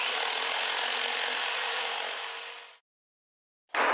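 A saw cutting through a wooden board, a steady sawing noise that fades out about three seconds in.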